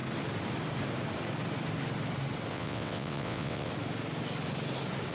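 Steady outdoor background rumble, with faint high chirps about once a second.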